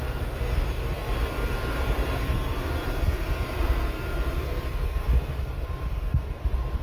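Steady low rumble of indoor background noise, with one short thump about five and a half seconds in.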